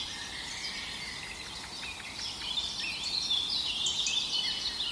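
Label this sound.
birds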